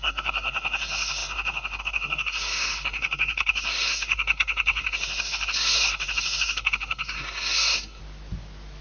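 Barn owls at the nest while chicks are being fed: a rapid chittering trill that runs for about eight seconds and stops shortly before the end, with short hisses repeated over and after it.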